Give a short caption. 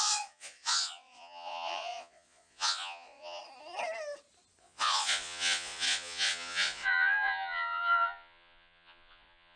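Dogs vocalising: a pug's short whines and yowls.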